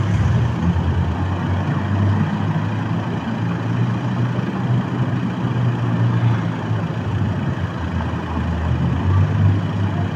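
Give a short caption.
A motor vehicle engine idling.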